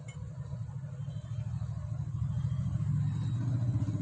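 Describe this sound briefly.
A motor vehicle engine rumbling by.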